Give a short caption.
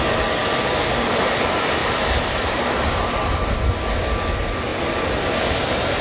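Jet airliner engines running.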